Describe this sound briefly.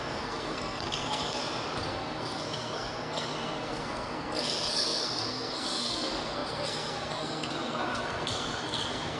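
Basketball game on a hardwood gym court: a ball dribbling, sneakers squeaking in short high-pitched chirps, and players' voices.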